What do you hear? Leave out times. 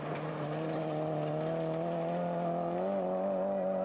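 Rally hatchback's engine held at high, steady revs as it slides through a gravel corner, with gravel and tyre noise underneath.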